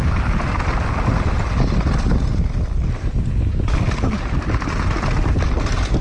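Wind rushing over the microphone of a camera mounted on a mountain bike at speed. Under it, the knobby tyres roll on the dirt trail and the bike gives off frequent small knocks and rattles over the rough ground.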